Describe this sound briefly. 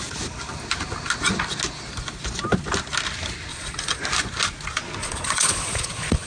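Scattered small clicks and taps from an RV ceiling light fixture and its wiring being worked on with hand tools.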